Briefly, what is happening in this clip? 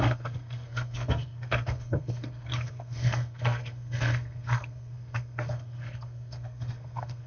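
A cardboard kit box and its tray of brass fittings being handled.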